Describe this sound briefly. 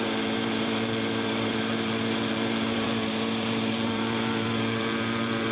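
Challenger II light aircraft's engine and propeller droning steadily in flight, heard from the cockpit.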